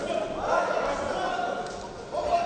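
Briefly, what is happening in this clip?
Indistinct voices calling out, echoing in a large hall, with a couple of dull thuds as the boxers trade and clinch.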